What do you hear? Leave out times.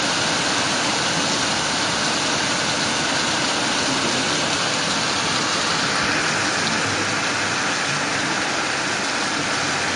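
Hail and heavy rain pouring down, a dense, steady patter of countless impacts.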